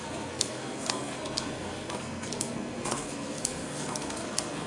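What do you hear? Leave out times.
A baking-paper piping cone being squeezed to pipe lines of strawberry jam over a dessert.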